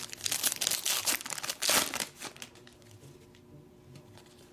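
A stack of glossy baseball trading cards being handled, the stiff cards sliding and flicking against one another. A dense crackly rustling fills the first couple of seconds, then dies down to a few faint ticks.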